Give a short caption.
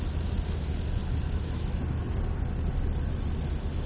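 Car driving on wet asphalt, heard from inside the cabin: a steady low engine and road rumble with tyre hiss from the wet surface.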